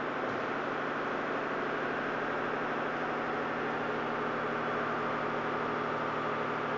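Steady hiss with a low, even hum underneath; no distinct events.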